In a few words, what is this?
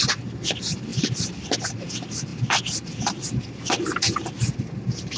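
trading cards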